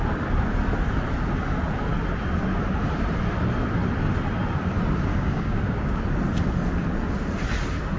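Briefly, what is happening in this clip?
Downtown street traffic: cars driving through an intersection with a steady engine and tyre rumble.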